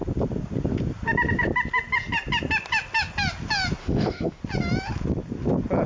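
A wetland bird calling: a run of short repeated notes, about four a second and climbing in pitch, followed by a few longer falling notes, over low rumbling wind noise on the microphone.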